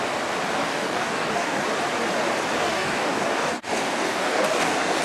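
Shallow river rushing over rocks, a steady dense hiss of flowing water, with a brief break about three and a half seconds in.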